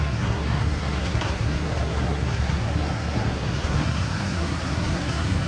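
Heavy-haul Volvo truck's diesel engine running steadily at low speed as it pulls a multi-axle trailer past, a constant low drone with a steady rushing noise over it.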